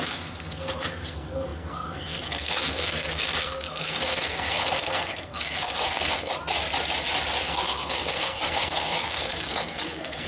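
Fine salt pouring from a plastic packet into a ceramic jar: a dense rattle of grains hitting the pot, with the packet crinkling. It starts faintly and pours fuller from about two seconds in.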